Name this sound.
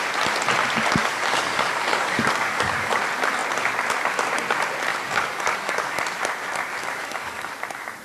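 applause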